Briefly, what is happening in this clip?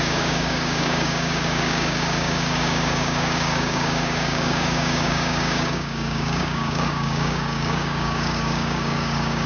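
Gas-engine pressure washer running steadily, its wand spraying a hissing jet of water onto lawn mower decks.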